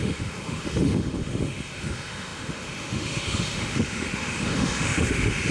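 Jet aircraft engines running at a distance: a steady hiss that swells about three and a half to four and a half seconds in, over an irregular low rumble.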